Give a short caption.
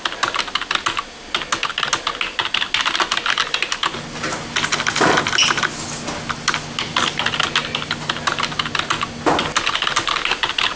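Typing on a keyboard: a fast, irregular stream of key clicks that keeps going, with a few short pauses.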